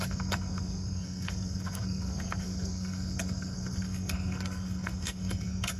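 Plastic cover being fitted over a car door's metal striker plate: small plastic-on-metal clicks and taps, then three sharper clicks about half a second apart near the end as it snaps into place. Crickets chirr steadily behind.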